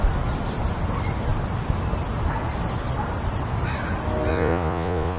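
Cricket chirping in the background, short regular chirps about two a second over steady low background noise.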